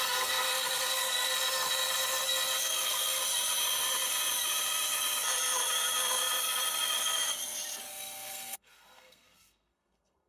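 Bandsaw cutting a curve through a walnut plank: a steady whine with the rasp of the blade in the wood. It eases off a little under seven and a half seconds in and cuts off suddenly about a second later.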